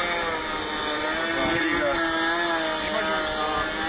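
Saito FG-21 four-stroke gas engine of a Hangar 9 Carbon Cub RC plane droning in flight overhead, its pitch drifting slowly up and down as the plane moves across the sky.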